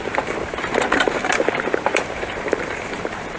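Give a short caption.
Bicycle riding over a bumpy grass and dirt path: a steady rustle of tyres and grass, thick with small rattles and clicks from the bike jolting over the rough ground.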